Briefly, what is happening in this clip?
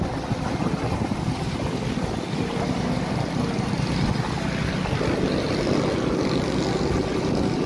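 Steady drone of a moving vehicle, engine and road noise together, with wind buffeting the microphone.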